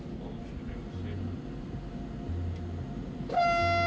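A Sapsan high-speed train's horn sounds once for about a second, a loud steady tone that starts and stops sharply near the end. Before it, a low hum pulses on and off about every second and a half.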